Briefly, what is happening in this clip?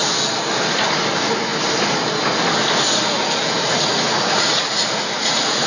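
Automatic welded wire mesh machine running: a dense, steady mechanical clatter and hiss, with occasional sharper clicks.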